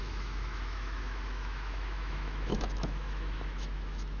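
Steady low rumble of an idling car and street traffic, with two short knocks close together about two and a half seconds in as someone climbs into the car's back seat.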